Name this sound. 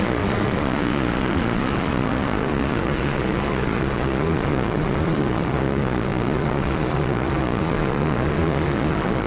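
motorcycle engine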